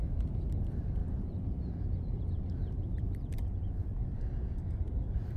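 Wind buffeting the chest-mounted camera's microphone as a steady low rumble, with a few faint clicks and faint chirps over it.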